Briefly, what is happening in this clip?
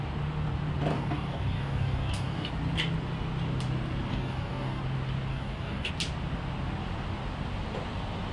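A few light plastic clicks and knocks as the fuel tank cap and filler funnel are handled and the cap is closed, over a steady low hum.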